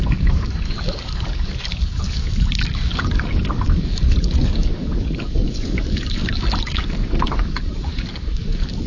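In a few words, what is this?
canoe paddle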